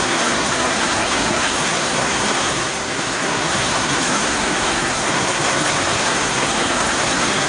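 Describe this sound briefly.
Burmeister & Wain DM742 VT2BF90 seven-cylinder two-stroke marine diesel engine running, heard up close at its exhaust valve gear, rocker arms and valve springs working. The noise is loud, steady and dense.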